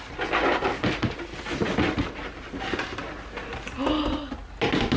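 Cardboard shoe-box tray being slid out of its sleeve: cardboard scraping and rustling in irregular bursts, with a short strained vocal sound about four seconds in and a few sharp knocks just after.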